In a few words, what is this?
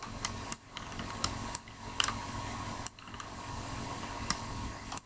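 computer mouse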